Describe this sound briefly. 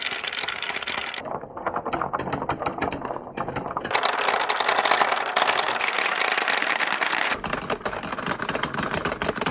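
Many balls and marbles rolling and clacking against each other down a water-filled bamboo trough and transparent pipes.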